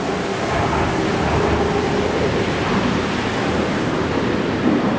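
Yui Rail 1000-series monorail train pulling out of the station and away along its beam: a steady rush of rubber-tyre and running noise, with a faint motor whine from its VVVF inverter during the first two seconds.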